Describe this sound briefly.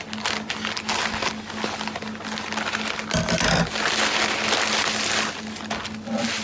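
Packaging of a posted parcel being cut and unwrapped by hand.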